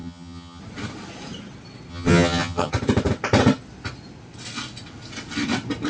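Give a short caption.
Konzert AV-302 stereo mixing amplifier crackling and popping irregularly through its speaker, like watusi firecrackers going off.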